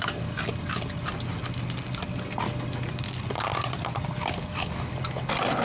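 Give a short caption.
Raccoons eating, a scatter of small crunching and chewing clicks with a few louder rustling bursts.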